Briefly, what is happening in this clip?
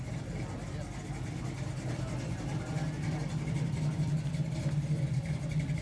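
Classic American muscle cars' engines rumbling loudly as they pull out one after another.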